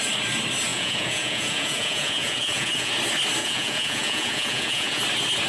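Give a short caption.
Chocolate-filled snack extrusion line running, with the extruder and the core-filling roller cutter going together: a steady, loud mechanical din with a thin high whine over it.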